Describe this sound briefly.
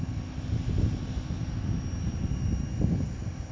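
Pressure washer running with a steady whine while its spray hisses onto a truck's hood, rinsing the soap off the paint.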